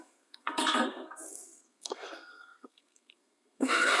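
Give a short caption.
Metal clinks and knocks from the hydraulic cylinder's piston rod and gland being fitted back into the cylinder of a two-post car lift.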